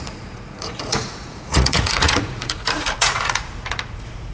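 A coin pushed into a vending machine's coin slot: a sharp click, then a run of clicks and rattles as coins drop through the coin mechanism.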